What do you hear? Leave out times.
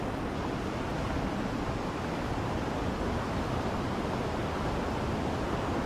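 Steady, loud rushing of creek whitewater, with wind noise on the microphone.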